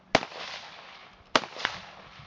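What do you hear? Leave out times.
AR-style semi-automatic rifle firing single shots.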